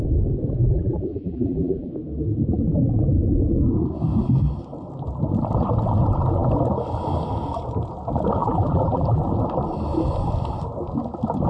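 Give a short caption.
A diver's breathing and exhaled bubbles heard underwater.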